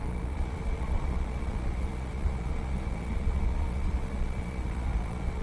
"Round midnight 4’33" almost silence” Soundscape
Chapter XLVIII of Ascolto il tuo cuore, città, I listen to your heart, city
Friday April 17th - Saturday 18nd 2020. Fixed position on an internal terrace at San Salvario district Turin, thirty eight/thirty nine days after emergency disposition due to the epidemic of COVID19. Same position as previous recording.
Start at 11:57:49 p.m. end at 00:02:12 a.m. duration of recording 4'33''.
Piemonte, Italia, 17 April